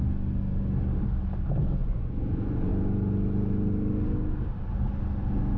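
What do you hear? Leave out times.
Dodge Charger R/T's 5.7 L Hemi V8 exhaust heard from inside the cabin while cruising, with its active exhaust valves held open in Track mode. The engine note steps in pitch several times as the automatic transmission changes gear.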